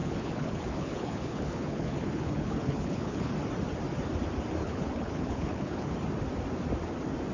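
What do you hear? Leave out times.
Rough-sea surf breaking and washing up a sandy beach.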